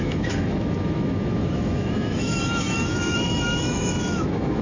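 Steady, loud cabin rumble of an Airbus A320 in flight on approach: engine and airflow noise heard from a window seat. About a third of the way in, a high drawn-out cry rises over it for about two seconds.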